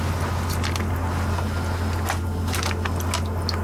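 Scattered small clicks and crackles of hands handling and unpotting aquarium stem plants, over a steady low hum.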